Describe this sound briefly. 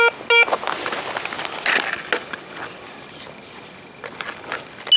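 Metal detector signal tones sounding over a buried target.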